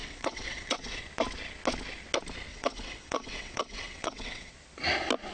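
Hammer driving a steel rebar pin into a drilled hole through a wooden fence post and brace: about a dozen sharp, evenly paced strikes, roughly two a second, each with a brief high ring, stopping near the end.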